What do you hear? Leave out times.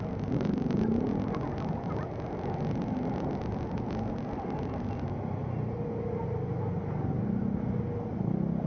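Motorcycle engines running as the rider moves through slow traffic among other motorbikes.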